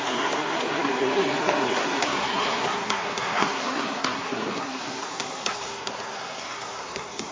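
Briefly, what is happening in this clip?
Bachmann Class 150/2 model train running on its track.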